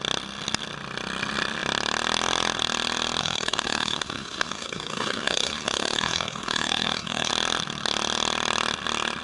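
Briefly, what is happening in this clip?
Riding lawn mower engines running, idling and revving, loud and close from the driver's helmet camera, with constant rattle.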